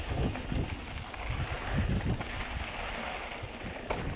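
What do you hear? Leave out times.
Wind buffeting the microphone over the rattle and tyre noise of a mountain bike ridden along a dirt trail.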